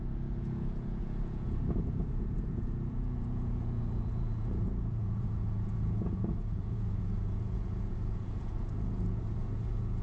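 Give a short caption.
Porsche 718 GTS engine running at low revs, heard inside the cabin over steady tyre and road noise.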